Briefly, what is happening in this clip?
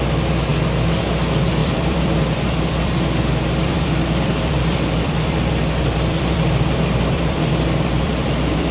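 Tracked rice combine harvester running steadily at working speed while it cuts and threshes standing rice: a continuous diesel engine drone mixed with the rushing of the reel and threshing machinery.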